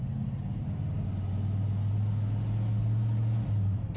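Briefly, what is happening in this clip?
A 1969 Ford F100's 390 cubic-inch V8 running on the road, heard from inside the cab as a steady low drone.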